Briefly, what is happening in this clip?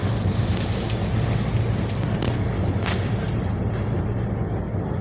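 Small boat's engine running steadily under way, a low rumble with water and wind noise, broken by a few short sharp knocks.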